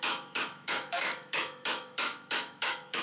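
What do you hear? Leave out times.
Ball-peen hammer tapping a belt pulley onto the engine's crankshaft adapter, metal on metal.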